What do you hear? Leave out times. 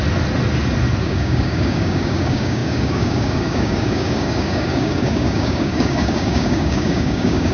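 Freight train passing close by.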